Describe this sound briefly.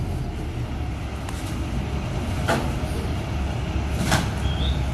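Diesel engine of a single-axle International MV garbage truck running low and steady as it creeps along the street.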